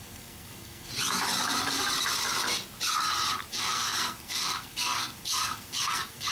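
Small wheeled robot's servo drive motors whining: a steady run of about a second and a half, then short bursts about twice a second as the robot drives in stop-and-go moves while using its ping sensor.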